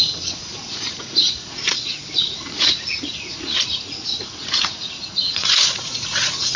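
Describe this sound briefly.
Zebu cow grazing, tearing off mouthfuls of grass.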